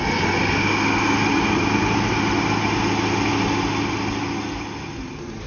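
Heavy diesel engine of a Kirovets K-702 articulated tractor-dozer running hard and steady, with a thin high whine over it. It drops off about four and a half seconds in.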